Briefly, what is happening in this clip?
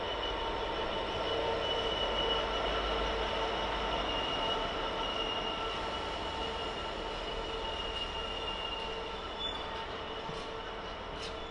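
Freightliner freight train rolling slowly past as it slows to a stop: a low rumble with steady high squealing tones held over it.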